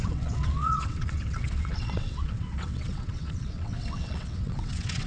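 A puppy gives one short whimper, rising then falling in pitch, about half a second in, over a steady low rumble.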